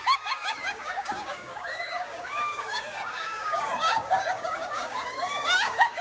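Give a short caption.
A group of people laughing and giggling together, several voices overlapping, with a few loud bursts of high laughter.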